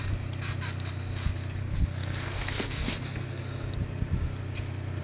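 Truck engine idling steadily, with scattered light clicks and scrapes over it.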